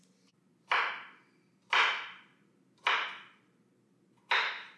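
Chef's knife chopping pickles on a wooden cutting board: four sharp chops about a second apart, each ringing out briefly.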